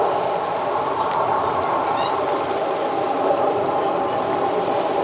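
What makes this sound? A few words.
hand washing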